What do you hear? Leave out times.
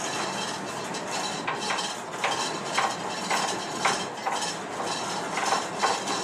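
Scattered light metallic clinks and knocks from handling a church bell's lifting straps, yoke fittings and tools, with low voices in the background.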